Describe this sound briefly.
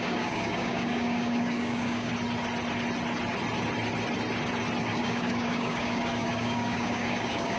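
Steady machinery noise of a ship's engine room with its plant running: an even, unbroken wash of noise with a steady low hum.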